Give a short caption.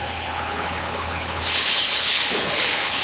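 Upper platens of a commercial clamshell grill coming down.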